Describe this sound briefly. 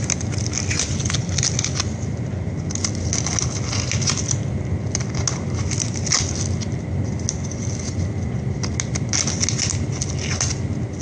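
Plastic drinking straws being handled and fitted together, making irregular small clicks, snips and scratchy rustles.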